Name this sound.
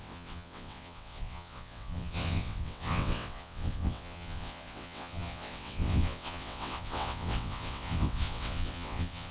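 horse hooves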